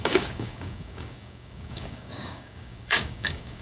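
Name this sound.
plastic packaging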